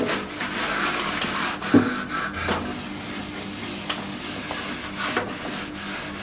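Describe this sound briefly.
Scouring sponge scrubbing the inside of a microwave oven in uneven strokes, rubbing a baking-soda cleaning paste over the walls and floor, with a few light knocks.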